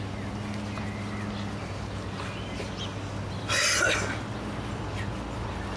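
A dog's single short, breathy huff about three and a half seconds in, over a steady low hum.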